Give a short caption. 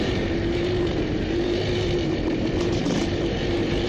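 Dirt bike engine running loud and close up while riding single track, its pitch rising and falling as the throttle is worked.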